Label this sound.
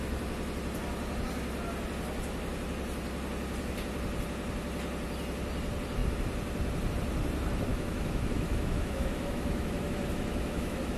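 engine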